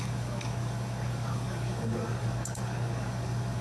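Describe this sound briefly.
Computer keyboard typing.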